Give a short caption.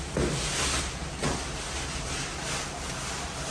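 Cardboard and plastic packing being torn and pulled off a wrapped piece of furniture: steady rustling and crinkling.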